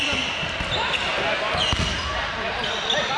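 Dodgeball play on a hardwood court: rubber sneaker soles squeaking in short, high chirps as players cut and stop, and one sharp ball impact a little after one and a half seconds in, with players calling out in a large echoing hall.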